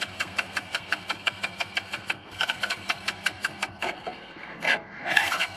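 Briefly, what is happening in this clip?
A Hero Passion motorcycle's electric starter cranking its single-cylinder engine.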